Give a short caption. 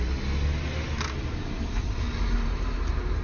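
Steady low rumble of a taxi's engine and road noise, heard from inside the cabin.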